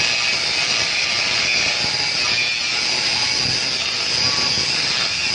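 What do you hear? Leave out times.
Angle grinder with a cutting disc slicing through a motorcycle's stock steel exhaust muffler: a steady, harsh grinding hiss.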